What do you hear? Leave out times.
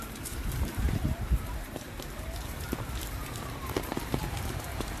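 Heavy rain falling.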